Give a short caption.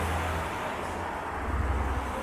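Road vehicle noise.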